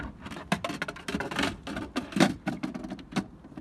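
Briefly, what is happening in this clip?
Irregular hard plastic and metal clunks and rattles as the pedal drive unit of a Galaxy Supernova kayak is handled and seated in its well in the hull.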